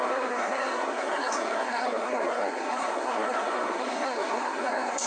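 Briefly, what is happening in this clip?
Steady background hiss.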